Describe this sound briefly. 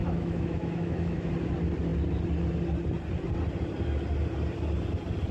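Outdoor city street ambience: a steady low rumble with a faint engine-like hum.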